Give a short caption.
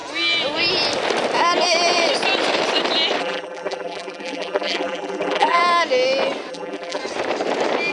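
Voices of spectators talking and calling out in bursts, loud but not clear enough to make out, over steady outdoor background noise.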